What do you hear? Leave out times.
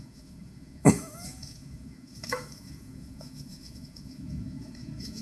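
Three sharp knocks on a cardboard whack-a-mouse cat toy as it is played with.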